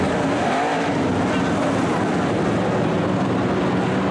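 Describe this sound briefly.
A pack of dirt late model race cars' V8 engines racing at speed round a dirt oval, the engine note rising and falling as the cars pass through the turns and down the straights.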